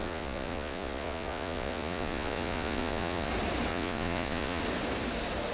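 Steady hall noise in an indoor velodrome, swelling a little as the bunch of track bikes sweeps past on the wooden boards about three and a half seconds in.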